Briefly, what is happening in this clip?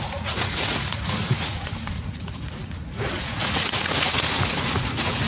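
A dog digging at a hole in grassy ground.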